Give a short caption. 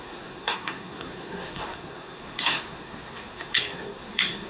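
Sharp plastic clicks and taps of USB plugs being pushed into sockets and a USB power meter and power bank being handled, about a dozen clicks at irregular intervals.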